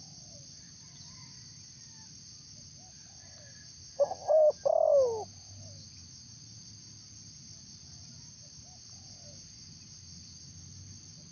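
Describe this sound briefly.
Spotted dove cooing.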